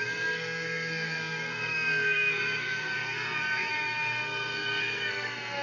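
Low-geared DC gearmotor of a motorized camera slider being back-driven by hand as the carriage is pushed along the rail, its gearbox giving a noisy, steady whine of several pitches that sags slightly near the end.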